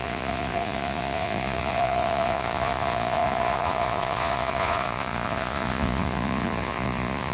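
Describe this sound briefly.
Road traffic going by.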